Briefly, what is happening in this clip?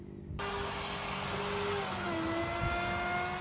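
Handheld electric power tool cutting wood, its motor pitch sagging and recovering as it bites into the cut.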